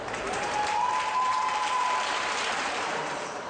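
Audience applauding as a ballroom dance ends, with one held high note over the clapping that rises slightly about a second in and stops about three seconds in.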